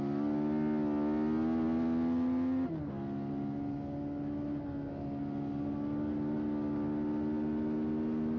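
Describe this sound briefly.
On-board engine of the six-wheeled Tyrrell P34 at racing speed.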